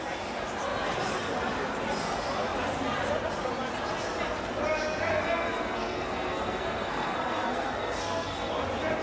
Bree Street Taxi Rank, Newtown, Johannesburg, South Africa - Everyone's broadcasting...
A stroll through Bree street taxi rank… I often travel from here… this day, I came for listening… everyone’s “broadcasting” here… I drift across the ground floor level … between parking combies, waiting and lingering people … along the small stalls of the traders… then half a floor up through the “arcade” along the market stalls…
(mini-disk recording)
6 March, ~14:00